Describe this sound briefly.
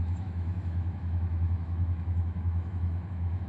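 Approaching CSX SD40-2 diesel locomotives with EMD 16-cylinder two-stroke engines: a low rumble that grows steadily louder.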